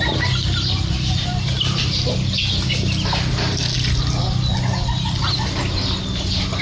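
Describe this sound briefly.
Backyard chickens clucking with chicks peeping, in quick runs of short high calls, while the flock feeds.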